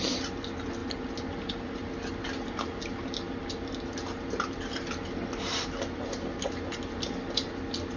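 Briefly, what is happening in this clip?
Two raccoons eating cookie crumbs: faint crunching and scattered small clicks of chewing, over a steady low hum.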